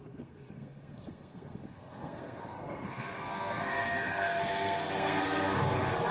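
High-speed powerboat engine running hard, with a high engine whine that grows steadily louder from about two seconds in as the boat approaches at speed.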